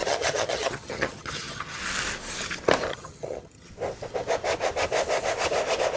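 A plastic smoothing tool scraping in quick, repeated short strokes over a PEI build sheet as it is pressed onto a glass print bed to push out air bubbles. The strokes pause briefly a little past halfway, then carry on.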